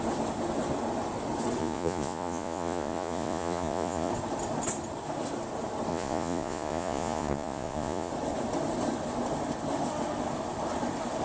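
LHB passenger coaches running at speed, heard from an open coach door: a steady rumble of wheels on rail, with a few sharp clicks from the track and a brief high squeal about four seconds in.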